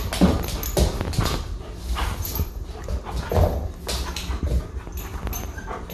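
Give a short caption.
A dog playing tug-of-war with a fabric rope toy.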